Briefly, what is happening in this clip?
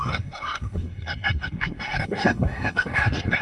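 Geese honking.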